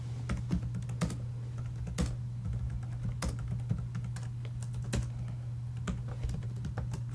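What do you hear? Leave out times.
Typing on a computer keyboard: a run of irregular key clicks.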